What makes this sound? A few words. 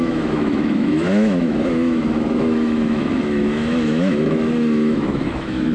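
dirt bike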